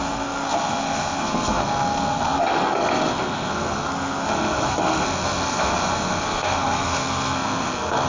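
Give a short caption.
Daewoo 220LC-V excavator's diesel engine running steadily while it works. Scattered cracks and knocks come from brush and branches snapping and dropping into a dump truck bed as the bucket loads them.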